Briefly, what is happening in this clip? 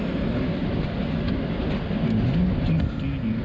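Pickup truck's engine and tyre rumble heard from inside the cab while driving slowly along a street.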